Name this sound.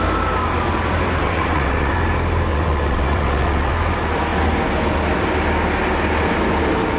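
diesel train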